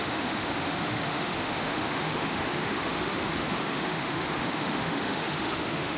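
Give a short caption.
Waterfall pouring over rock into a foaming plunge pool: a loud, steady rush of falling water.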